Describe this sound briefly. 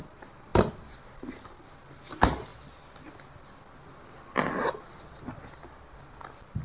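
Cardboard box and packing being handled while it is opened.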